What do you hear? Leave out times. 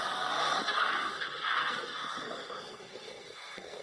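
Farm tractor engine running steadily.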